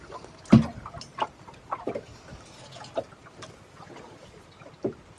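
Sea water splashing and slapping irregularly against the hull of a small outrigger boat, with a loud thump about a second in.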